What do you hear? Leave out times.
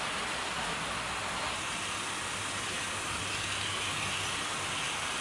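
Several Hornby 00 gauge model trains running at once: a steady, even rolling noise of small wheels on the rails and little electric motors.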